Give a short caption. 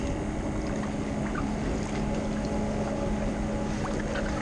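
A motor running steadily with a constant low hum over a rumble, and a few faint clicks.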